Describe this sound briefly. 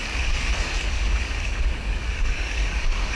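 Wind rumbling and buffeting on the microphone over a steady wash of small waves lapping at the shore.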